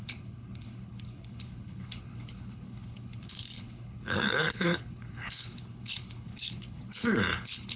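Precision screwdriver driving a small screw into a slip joint pocketknife's handle, making a few sharp, small clicks as the bit works the screw tight. Twice a short low vocal sound falls in pitch.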